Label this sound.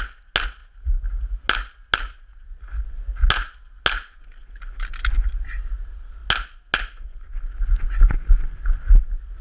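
pistol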